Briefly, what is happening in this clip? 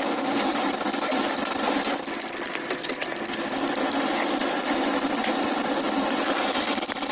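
A Shiba Inu eating from a ceramic bowl, faint, with many small wet chewing and licking clicks as it crunches its food.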